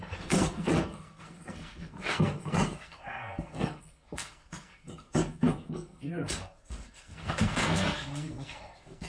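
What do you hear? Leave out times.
Irregular knocks, thuds and clatters of a plastic garden dump-cart bin and its steel frame being flipped over and handled on a concrete floor, with a voice now and then.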